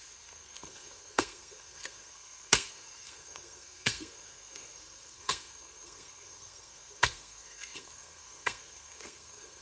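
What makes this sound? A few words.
knocking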